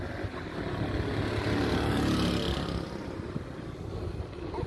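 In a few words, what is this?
bicycle riding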